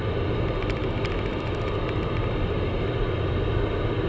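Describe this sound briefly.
Road and engine noise inside a car cabin at motorway speed.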